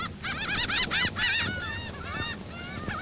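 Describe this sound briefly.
Laughing gulls calling.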